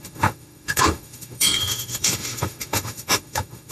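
Light clicks and taps of a 3D-printed plastic extruder block being handled and turned by hand, with a short scratchy scrape in the middle.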